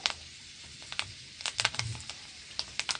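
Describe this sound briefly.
Hot oil in an iron karahi frying something small, crackling and popping irregularly over a faint sizzle.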